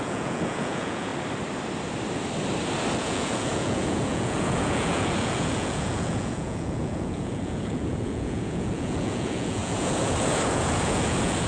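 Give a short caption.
Boeing 737-800's twin CFM56-7B jet engines running close by, a loud, steady rush of engine noise that swells and eases slightly in its hiss.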